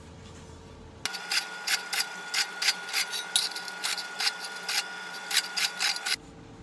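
Drill press motor running with a low hum. About a second in, a drill bit starts cutting into thin sheet metal: a steady motor whine with irregular scraping, rasping bites, two or three a second. About a second before the end it drops back to the low hum.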